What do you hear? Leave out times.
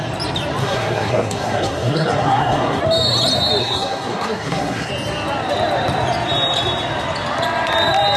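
Indoor volleyball game in a large, echoing hall: players shouting and calling during a rally, the ball being struck and bouncing, over a background of crowd chatter.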